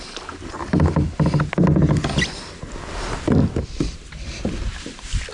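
Plastic sit-on-top kayak and its paddle knocking and scraping as the boat is pushed into a grassy bank, with a cluster of knocks and thumps about a second in and another sharp knock midway.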